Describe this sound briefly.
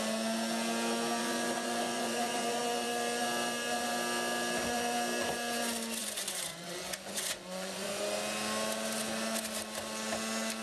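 Breville centrifugal juicer's motor running with a steady high whine, settling to speed in the first moment.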